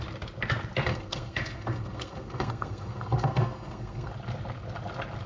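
Wooden spoon stirring pipis (cockles) in a stainless steel saucepan of boiling coconut-milk sauce: shells clicking and clacking against each other and the pot, with a few louder, ringing knocks about three and a half seconds in. After that the sauce bubbles quietly.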